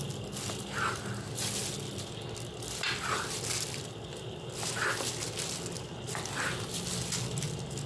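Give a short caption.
Cleaver slicing young coconut flesh into thick strips on a wooden cutting board: soft, scattered knocks of the blade meeting the board.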